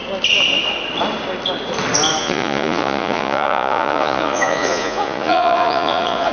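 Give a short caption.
Basketball being played in a sports hall.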